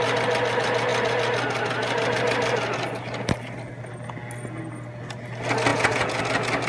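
Pfaff ClassicStyle Quilt sewing machine stitching a seam at a steady speed. It stops with a click about three and a half seconds in, pauses for about two seconds, then sews again.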